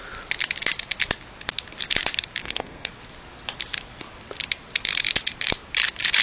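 Plastic pieces of a holey megaminx clicking and rubbing as the puzzle is handled and turned, to work back in a piece that keeps popping out. Scattered sharp clicks, with a busier run of clicks and scraping about five seconds in.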